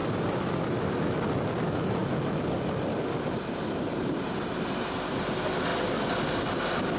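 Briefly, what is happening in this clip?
Excavator on a dredging barge running steadily as it sweeps its bucket through the water like an oar to push the barge along, with water churning around the bucket and wind on the microphone.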